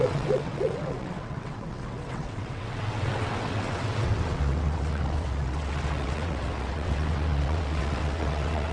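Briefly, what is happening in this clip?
An owl hooting in two quick runs of four or five hoots.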